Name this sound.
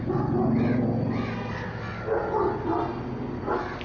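animal calls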